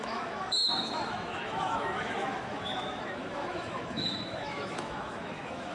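Spectators talking in a gym, with a short, loud referee's whistle blast about a second in and two shorter, fainter whistle blasts around three and four seconds in.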